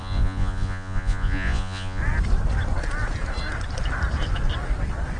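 A flock of ducks quacking, many short calls overlapping, over a steady low rumble.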